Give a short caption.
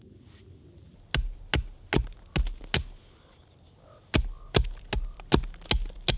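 Wood being chopped.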